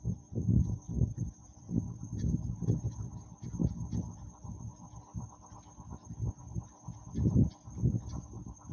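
Marker strokes on a whiteboard: soft, irregular scrapes and taps, strongest about seven seconds in. Over them runs a steady, high-pitched, rapidly pulsing insect-like chirring.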